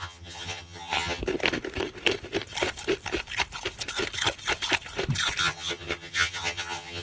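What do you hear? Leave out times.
Freezer frost being chewed close to the microphone: dense, crisp crunching of soft, dry frost bites and chunks.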